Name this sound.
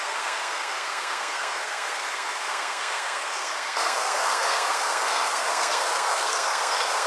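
waterfall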